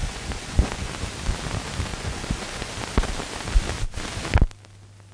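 Background noise of a silent film transfer: a steady hiss with scattered clicks and pops. After a louder pop about four and a half seconds in, the hiss drops away, leaving a steady low hum.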